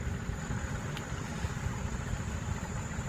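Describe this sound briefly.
Steady high-pitched insect drone over a low, irregular rumble.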